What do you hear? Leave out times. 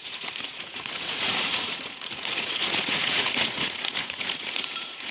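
Frosted Flakes pouring from their plastic bag liner into a bowl: a steady, dense rustle of many small clicks of flakes landing, mixed with the crinkle of the bag.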